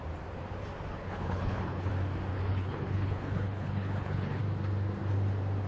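Heavy Scania truck diesel engine running at a steady low speed, an even low hum with no revving.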